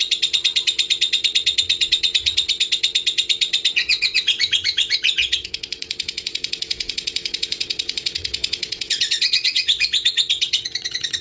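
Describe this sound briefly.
Lovebird singing its long 'ngekek' chatter.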